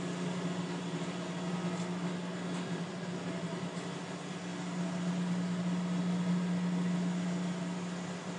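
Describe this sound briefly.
Steady mechanical hum of a working boiler room: the 1966 Cleaver Brooks oil-fired boilers running along with their circulator pumps, a constant drone with one strong low tone under a wash of machinery noise.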